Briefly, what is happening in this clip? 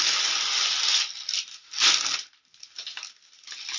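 Plastic packaging crinkling as a courier mailer is cut open with scissors and handled.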